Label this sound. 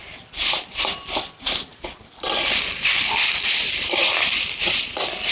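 spatula stirring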